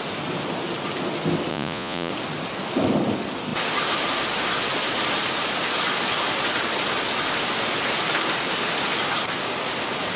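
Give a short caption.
Heavy downpour hammering onto a flooded street and splashing into standing water, a dense steady hiss.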